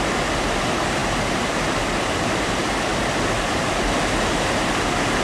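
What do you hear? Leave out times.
Steady rushing of creek water tumbling over rocks and small falls.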